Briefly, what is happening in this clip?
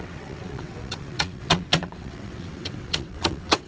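Claw hammer driving nails through thin wooden floor planks into a cage frame: dozens of sharp knocks at an uneven pace, often in quick runs of two or three, over a steady low hum.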